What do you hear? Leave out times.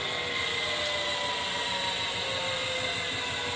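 Miele W 425 front-loading washing machine spinning at high speed: a steady motor and drum whine made of several tones that slowly fall in pitch while getting slightly quieter, as the spin begins to wind down.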